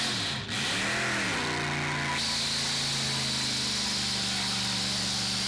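Eight-cylinder demolition derby car engines revving up and down, then held at steady high revs. A loud rushing noise joins about two and a half seconds in.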